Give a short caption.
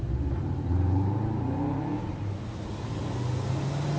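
Subaru Impreza 1.5i-S's EL15 1.5-litre flat-four exhaust note as the engine is blipped in neutral.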